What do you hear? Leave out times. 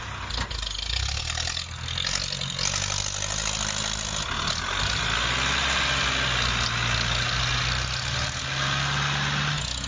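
Ford tractors' diesel engines running hard through loud exhaust pipes, the note rising and falling with load as they pull a disc harrow and push soil.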